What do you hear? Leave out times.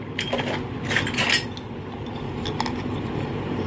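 Small plastic toy kitchen pieces clicking and tapping as they are handled and set down on a concrete floor.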